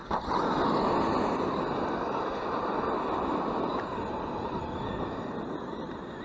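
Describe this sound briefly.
Traxxas Jato RC truck with a brushless Velineon 3500 motor, driving over gravel and asphalt. Its tyres make a rough rolling noise and the motor whines as it rises and falls with the throttle. Several sharp knocks come as the truck lands or hits bumps.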